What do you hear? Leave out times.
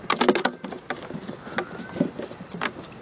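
Live prawns flicking and flapping on a wet plastic sheet, making an irregular patter of quick taps and wet slaps.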